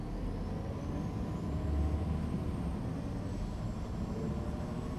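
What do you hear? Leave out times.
MAN NG 313 articulated bus with a Voith automatic gearbox idling.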